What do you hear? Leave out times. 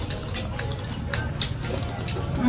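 Several people eating with their hands: many small wet clicks of chewing and lip-smacking as fingers pick at rice and fried food on banana leaves.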